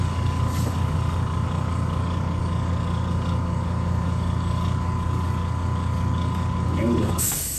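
Steady low machine hum with a faint high whine, cutting off abruptly shortly before the end.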